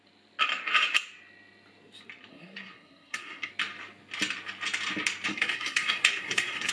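Metal parts of a Powerfix angle grinder stand being handled and fitted together: a short metallic clatter about half a second in, then a run of rapid clicks and rattles from about halfway on.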